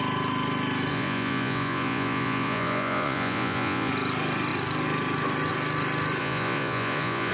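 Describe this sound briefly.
Small gas engine on a towed hydraulic log splitter running steadily throughout, its note shifting a few times as the splitter is worked through a round of firewood.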